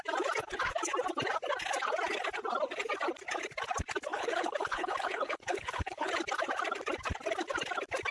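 A woman's laughing and talking sped up many times over, turned into a rapid, garbled, unbroken chatter.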